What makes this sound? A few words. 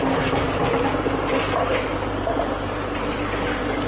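stirring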